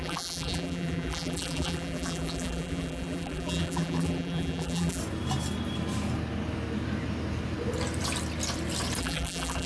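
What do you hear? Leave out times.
Water poured from a brass pot onto a small idol in a brass basin, splashing and trickling into the shallow pool, with a few light knocks and clinks against the brass. A steady low hum runs underneath.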